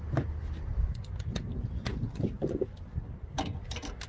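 Metal hand tools clinking, most likely an 18 mm wrench and a T40 Torx bit being handled at a car's front suspension. A handful of sharp, separate metallic clicks and taps come at irregular intervals.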